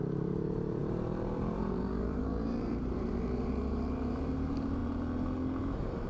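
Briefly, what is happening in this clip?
Suzuki V-Strom 250 motorcycle engine running under a rider in hairpin bends. Its pitch climbs several times as the throttle opens and drops sharply at gear changes and when the throttle is closed, over a steady low rumble.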